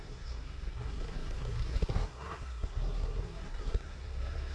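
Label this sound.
car engine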